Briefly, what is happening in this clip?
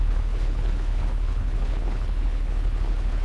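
Steady hiss with a strong low hum and no other sound: the noise floor of a silent film transfer with no recorded soundtrack.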